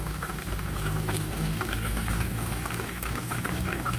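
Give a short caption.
Hot oil sizzling and bubbling around breaded chicken rolls frying in a pan: a steady hiss dotted with fine crackles. The rolls are done and are being lifted out with tongs.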